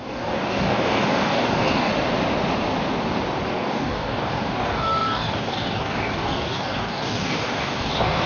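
Prison van driving slowly past, its engine and road noise a steady rumble that fades in at the start, with faint street noise around it.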